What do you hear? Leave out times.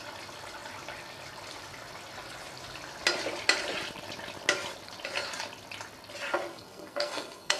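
A faint steady hiss.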